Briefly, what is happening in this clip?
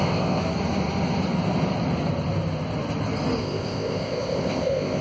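Volvo B7RLE bus's D7C inline-six diesel engine running under way, heard from inside the passenger cabin, with road and drivetrain noise.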